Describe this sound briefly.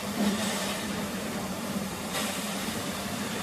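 A 1935 Orenstein & Koppel two-foot-gauge steam locomotive moving slowly.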